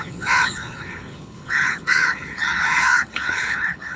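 Crows cawing, a run of short repeated caws with a brief pause about a second in.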